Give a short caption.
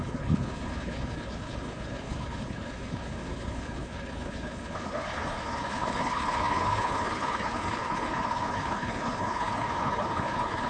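Class 73 electro-diesel locomotive running on its diesel engine.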